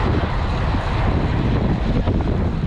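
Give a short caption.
Steady rush of wind buffeting the microphone of a camera on a bicycle riding at about 40 km/h, swelling and easing a few times.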